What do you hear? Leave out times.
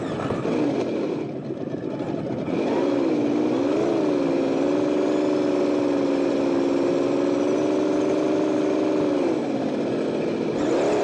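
Simulated engine note from an Associated ESS-One sound unit on a Tamiya Lunch Box RC truck, heard on board and following the throttle. It holds steady for stretches and revs up and down several times.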